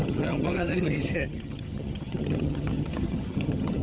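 Steady rain with a heavy low rumble. A person's voice sounds briefly about half a second in.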